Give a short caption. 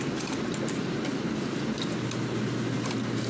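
Scattered light clicks and taps of fingers handling a sewing machine's open bobbin compartment while taking out the bobbin case, over a steady low hum.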